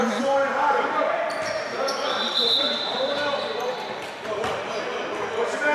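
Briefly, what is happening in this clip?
Basketball bouncing on the court during play, with players' and onlookers' voices echoing around a large gym.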